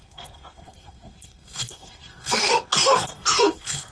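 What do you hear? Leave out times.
Animal calls.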